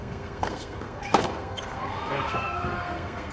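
Tennis ball struck hard with a racket: a sharp crack about a second in, just after a softer knock. A voice calls out for about a second soon after.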